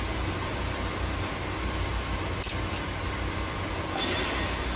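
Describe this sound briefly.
Hand tools working on the rocker arms of a Deutz TD 2011 diesel cylinder head during valve clearance adjustment, with the engine not running.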